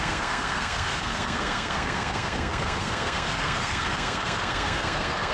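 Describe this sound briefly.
Skis sliding on packed snow with wind rushing over the microphone as the skier moves down the slope.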